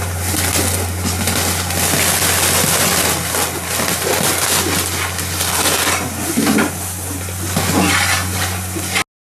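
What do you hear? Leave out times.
Loose hay rustling and crunching as it is pulled from a bale by hand and pushed along the floor with a long-handled fork, with a few sharp knocks, over a steady low hum.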